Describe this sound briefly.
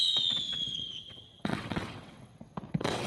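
Consumer fireworks.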